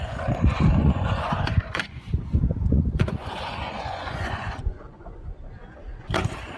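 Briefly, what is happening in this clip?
Stunt scooter wheels rolling on concrete skatepark ramps, the rolling rising and fading as the rider goes up and down. Several sharp clacks of the scooter landing or slapping the concrete break it up.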